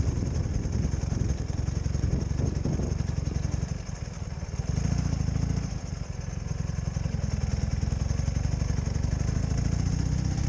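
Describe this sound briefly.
Ural sidecar motorcycle's flat-twin engine running while riding.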